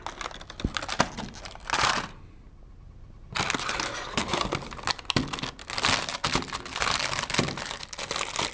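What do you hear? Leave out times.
Toy packaging being unpacked.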